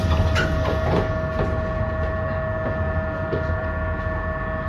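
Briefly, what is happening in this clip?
Inside a 1988 ASEA M31 tram as it comes to a stop.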